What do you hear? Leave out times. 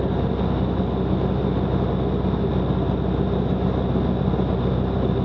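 The piston engine and propeller of a Van's RV light aircraft running steadily in cruise, heard from inside its cockpit.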